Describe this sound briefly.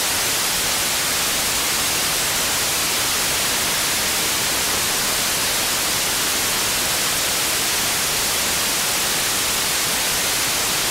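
Loud, steady static hiss, even and unchanging, heaviest in the treble, with no speech coming through.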